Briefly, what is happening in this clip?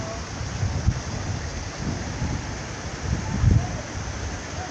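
Steady rush of a waterfall.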